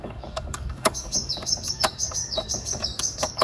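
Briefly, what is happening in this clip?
Irregular metallic clicks and clinks from a hand wrench being worked on an engine bolt.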